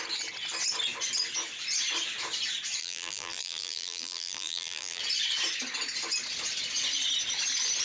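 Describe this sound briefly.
A flock of caged budgerigars chattering: a dense, continuous mix of many chirps and warbles at once, with wings flapping as birds flutter around the cage.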